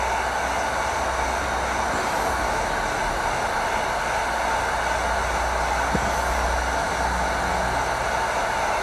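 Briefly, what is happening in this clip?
Electric heat gun running steadily, blowing hot air over black paint protection film to heal its light scratches.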